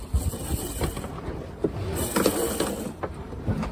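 A sailboat's mainsail hoisted by hand at the mast: the halyard rasps through its blocks in two hauls, with clicks and knocks from the rigging between them.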